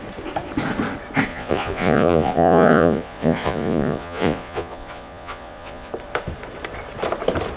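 Puppies playing and tussling on a wooden floor: small growls and whimpers among many light ticks and taps, loudest between about one and a half and two and a half seconds in.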